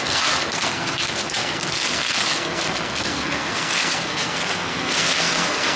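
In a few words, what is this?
knife and plastic bag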